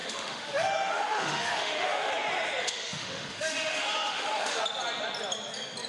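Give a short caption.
Volleyball players and spectators shouting and calling over one another on a gym court, with sharp smacks of the volleyball being hit.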